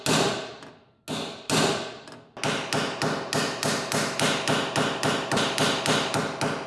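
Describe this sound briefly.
Hammer blows on ringing metal.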